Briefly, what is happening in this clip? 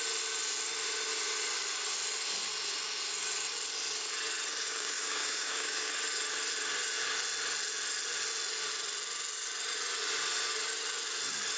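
Handheld power drill running at one steady speed while held down on the top deck of a Caterpillar diesel engine block.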